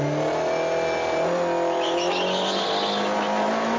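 Rally car engine heard from inside the cockpit, accelerating hard and shifting up, its pitch climbing and dropping at each gear change. A short tyre squeal joins in about the middle.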